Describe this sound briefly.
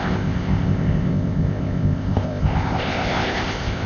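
Ambient doom metal intro.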